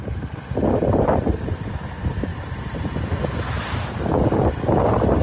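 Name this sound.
vehicle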